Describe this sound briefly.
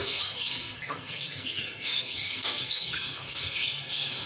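Wooden rolling pin rolling out paratha dough on a wooden board, with a couple of sharp knocks of wood on wood. Birds chirp steadily in the background.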